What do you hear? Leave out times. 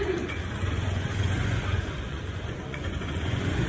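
Motor scooter engines running at low revs, a steady low hum over the general noise of a busy alley.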